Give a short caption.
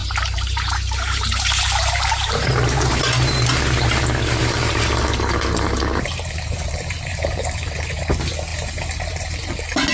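Running and splashing water as greens are washed by hand in a basin.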